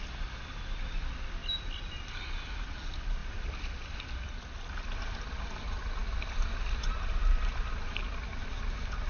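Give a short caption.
Kayak paddling: the paddle blades dipping and water splashing and dripping, over a steady low rumble of wind on the microphone.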